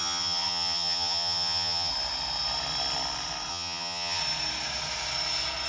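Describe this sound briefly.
Align T-Rex 500 electric RC helicopter flying, its Scorpion motor giving a steady high whine over the rotor noise.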